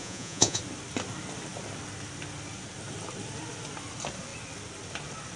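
Chopped onions and diced carrots sizzling gently in hot oil in a frying pan, with a few sharp clicks, the loudest about half a second in.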